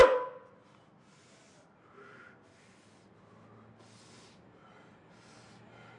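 A man's single loud sneeze, a sharp explosive burst about a third of half a second in, followed by a few faint soft breath sounds.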